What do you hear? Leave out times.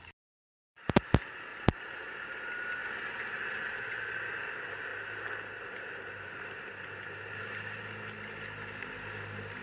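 Motor scooter ridden along a wet road: the engine runs with a steady hum under road and wind noise.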